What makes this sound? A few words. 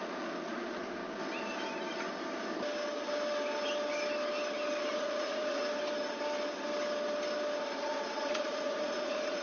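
machinery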